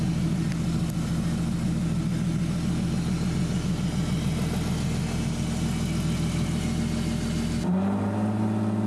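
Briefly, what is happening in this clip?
BMW M52B30 straight-six engine starting.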